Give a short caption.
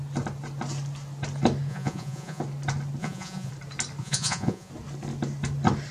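Hand screwdriver turning the heatsink's mounting screws into the CPU cooler bracket: irregular small metallic clicks and scrapes as the screws are run in toward hand tight, one after another for even pressure. A steady low hum runs underneath.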